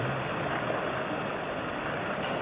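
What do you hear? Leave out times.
Steady wash of river water and wind.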